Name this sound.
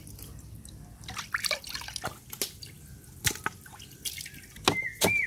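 food preparation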